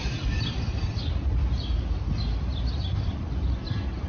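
Small birds chirping: short, high, falling chirps repeating irregularly about twice a second, over a low steady rumble.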